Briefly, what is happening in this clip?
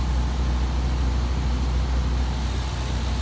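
Cabin noise of a light aircraft in flight with its doors off: a loud, steady engine drone with wind rushing through the open cabin.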